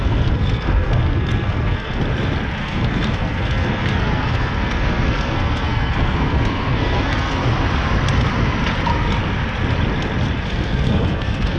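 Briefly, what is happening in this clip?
Steady wind rumble on the microphone of a moving bicycle, with road noise from the ride underneath.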